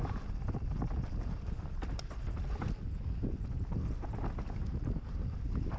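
Orbea Rallon R5 29er mountain bike being ridden down a rough trail: steady wind rumble on the microphone with irregular knocks and rattles from the bike over the ground.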